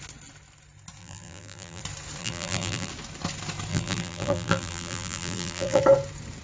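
Fried eggs sizzling in a hot frying pan as they are tipped and slid out onto a plate, with a few scrapes and clicks. The sizzle starts about half a second in and fades near the end.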